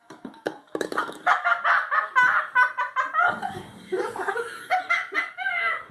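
Children laughing and giggling, after a few short clicks in the first second.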